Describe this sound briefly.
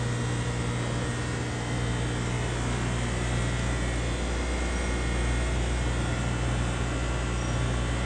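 Steady hum of running electrical machinery: a strong low drone with several fainter steady tones above it.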